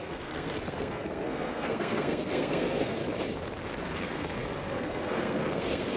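Wind rushing over a helmet-mounted camera's microphone during a fast snowboard descent, with the board scraping and hissing over packed snow. The rush swells louder a couple of times.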